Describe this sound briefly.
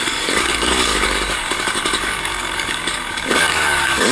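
Dirt bike engine heard close up from on the bike.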